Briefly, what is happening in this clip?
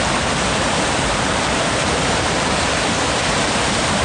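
Steady, loud rushing of flowing water, even and unbroken.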